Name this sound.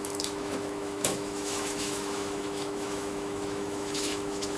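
plastic sheet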